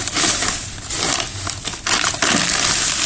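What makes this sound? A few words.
bubble wrap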